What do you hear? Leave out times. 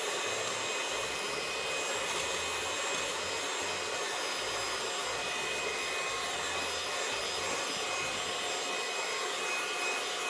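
Cordless handheld car vacuum (Loftek) switched on.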